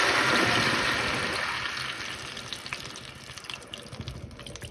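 Water poured from a jug into a hot pan of browned sausages in olive oil: the hot fat sizzles and hisses as the water hits it, then the hiss fades away over about four seconds as the pan fills and cools, leaving the trickle of the pour.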